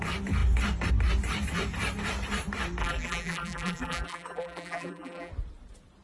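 A cat's claws rapidly raking cardboard: a fast, even rasping at about five strokes a second that cuts off about four seconds in.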